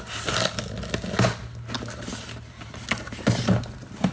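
A package being handled and torn open by hand: rustling and tearing of the packaging, with several sharp clicks and knocks, the loudest about one and a half seconds in and two close together near the end.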